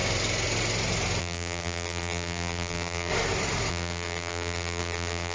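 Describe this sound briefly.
Small tour boat's engine running steadily at cruising speed, a constant low motor drone with wind and water rush.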